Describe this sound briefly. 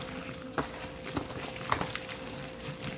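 Gloved hand mixing wet kimchi seasoning paste (red pepper flakes, glutinous rice porridge, sliced radish, onion and scallions) in a large plastic bowl: continuous wet squishing and rustling, with scattered sharp clicks.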